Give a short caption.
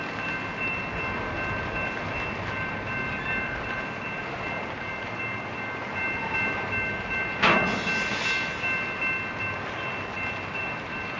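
Slow-moving intermodal freight train rolling past with a steady rumble.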